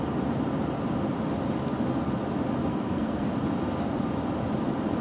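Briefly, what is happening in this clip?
A steady low rumble of running machinery, with a faint thin high whine over it and a few faint light clicks.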